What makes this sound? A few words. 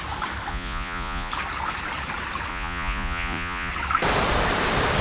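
stream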